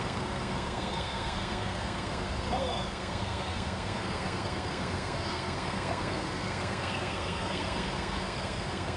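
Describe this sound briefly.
A car engine idling steadily with a constant low hum, under the open bonnet of a Hindustan Ambassador while its air-conditioning is charged with refrigerant through a gauge manifold.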